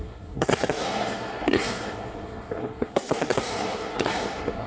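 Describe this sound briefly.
Fireworks display without aerial shells, fired from the ground: a steady string of sharp launch pops, irregular and sometimes several in quick succession, with hissing and crackle between.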